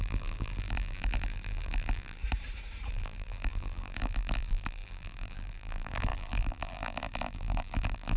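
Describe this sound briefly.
Narrow-gauge train rolling, heard from its open-air car.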